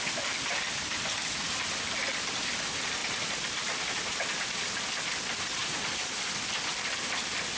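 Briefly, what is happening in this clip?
Hailstorm: hail and heavy rain pelting the ground and the house, a dense, steady hiss of countless small impacts.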